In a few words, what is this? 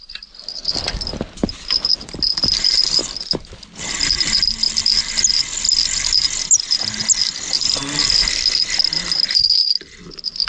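fishing reel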